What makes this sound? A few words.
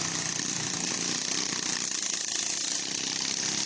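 lawn tractor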